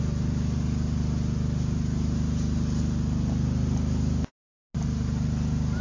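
A low, steady engine hum running at an even speed, which cuts out completely for about half a second a little past the middle.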